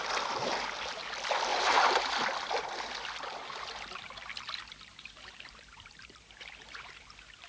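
Soft water sounds, trickling and lapping, swell for about two seconds and then fade away.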